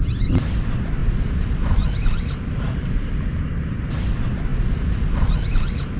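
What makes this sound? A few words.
fishing reel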